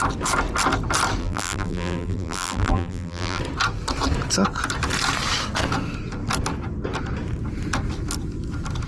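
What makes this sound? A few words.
ratchet wrench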